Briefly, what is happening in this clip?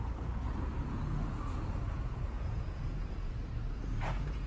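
Street traffic: a steady low rumble of car engines, with three brief sharp sounds.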